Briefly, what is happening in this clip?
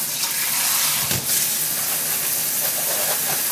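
Water running steadily from a tap into a sink.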